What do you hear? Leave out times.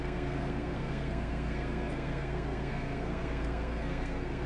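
Steady mechanical hum with several constant tones, unchanging throughout, with a few faint ticks scattered through it.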